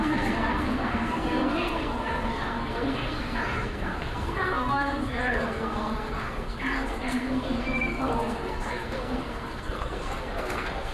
家樂福Carrefour, Tamsui Dist., New Taipei City - walking in the Discount store
walking in the Discount store